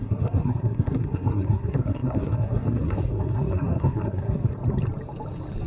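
Underwater noise picked up through a GoPro Hero9's waterproof housing during a scuba dive: a steady muffled low rumble with many small crackling clicks, like bubbles in the water.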